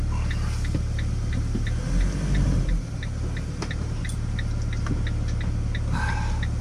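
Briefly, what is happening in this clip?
Motorhome engine running, heard from inside the cab, swelling in several brief surges as the vehicle is eased slowly into a tight parking spot. A faint, steady ticking runs along with it.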